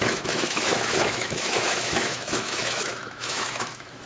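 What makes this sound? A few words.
paper bag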